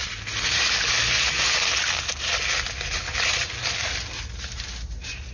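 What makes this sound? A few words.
paper napkin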